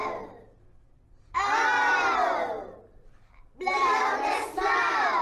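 A class of young children chanting together in unison three times, each call sliding down in pitch, as they practise the long 'oh' vowel sound.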